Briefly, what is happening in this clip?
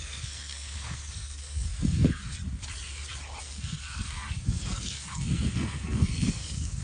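Water jet hissing from a dog's sprinkler toy while the dog bites and snaps at the spray, the hiss and splashing surging irregularly each time the stream breaks against its mouth.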